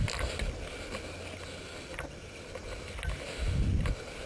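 Low rumble of wind and movement on a body-worn camera's microphone as the player moves across open ground, swelling near the start and again near the end. A few sharp, separate clicks sound through it.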